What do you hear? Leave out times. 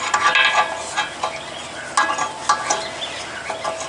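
Metal-on-metal clinks and taps as the jaws of a claw-type hub puller are set and centered on a car's rear wheel hub.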